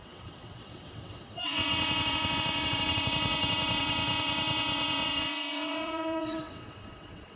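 Horn of a departing Indian Railways DEMU train, sounding one long blast of about five seconds that starts about one and a half seconds in. A steady low train rumble runs underneath.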